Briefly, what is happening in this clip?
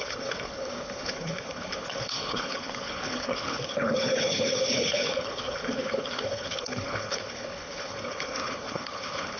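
Scuba diver breathing through a regulator underwater.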